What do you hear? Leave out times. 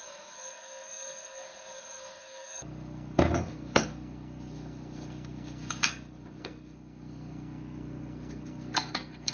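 Oscillating spindle sander running as a walnut piece is sanded against its drum, heard as a faint, steady whine with a high tone on top.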